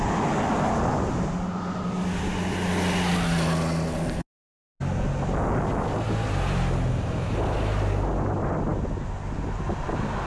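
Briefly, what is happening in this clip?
Cars passing by one after another, engine and tyre noise swelling and fading as each goes past.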